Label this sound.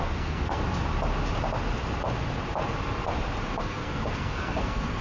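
crossing bell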